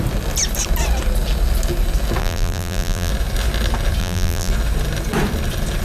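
Tabby cat lapping water from a thin stream running from a tap into a sink: faint trickling with small wet licking clicks, and one sharper click about five seconds in.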